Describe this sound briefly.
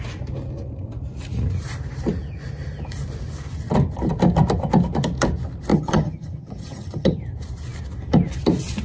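Irregular light clicks and knocks of hands and tools working at the small nut on the AC line's support bracket.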